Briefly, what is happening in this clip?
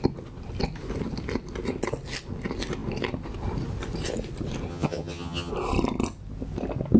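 Close-miked biting and chewing of strawberry Twinkie Snowball cakes (pink coconut-coated marshmallow over chocolate cake): soft, wet chewing with many small clicks and crunches.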